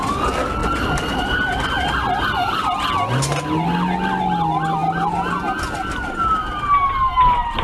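Police car sirens: a slow wail rising and falling, with a fast warbling yelp cutting in twice and more than one siren sounding at once. An engine note rises and then holds about halfway through, over steady road noise.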